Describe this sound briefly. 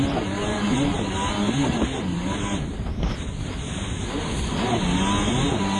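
Yamaha WaveBlaster personal watercraft's two-stroke engine at racing speed, its pitch rising and falling again and again as the throttle is worked, with water rushing and spraying around the hull.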